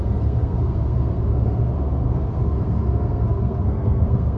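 Road noise inside a moving car's cabin: a steady low rumble of tyres and engine.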